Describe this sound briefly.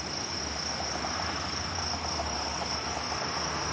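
Steady, high-pitched insect chorus over grassland.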